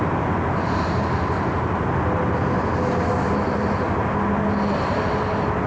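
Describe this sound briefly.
Distant city street traffic: a steady hum of cars passing along the road below, with tyre hiss rising and fading now and then.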